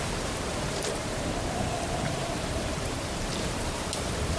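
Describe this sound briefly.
Stormy water ambience.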